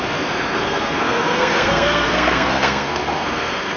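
A motor vehicle passing close by: engine and road noise swell to a peak about two seconds in, with a rising engine note, then ease off.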